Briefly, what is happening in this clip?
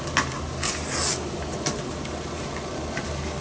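Masking tape being peeled off the edges of drawing paper: a few short rasping rips.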